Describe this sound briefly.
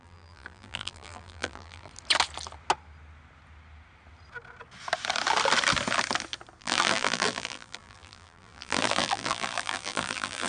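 Scattered sharp cracks and snaps.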